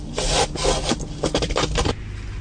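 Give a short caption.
Workbench handling noise.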